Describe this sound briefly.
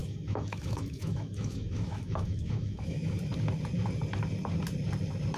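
Wooden chopsticks stirring marinated pork slices in a plastic food container: a run of irregular light clicks and taps as the sticks strike the plastic.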